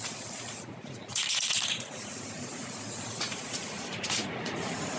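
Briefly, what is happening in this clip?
Aerosol can of Plasti Dip rubber coating spraying onto a car grille.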